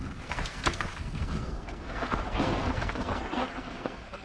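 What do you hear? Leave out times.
Mountain bike riding down a loose, rocky trail: the tyres crunch over gravel and stones with frequent clicks and rattles, over a steady low rumble of wind on the microphone.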